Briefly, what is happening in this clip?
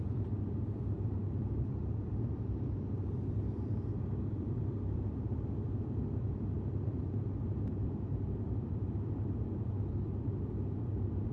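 Loud, steady drone of an ATR 72-600's twin turboprop engines and propellers in flight, heard inside the passenger cabin as an even low hum that doesn't change.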